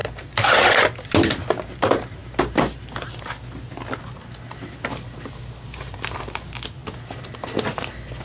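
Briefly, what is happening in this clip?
Plastic wrapping on trading-card boxes crinkling and tearing in bursts of rustles and sharp clicks.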